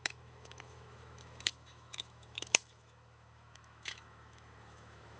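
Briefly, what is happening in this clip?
Sharp wooden clicks and knocks of small kindling sticks being handled.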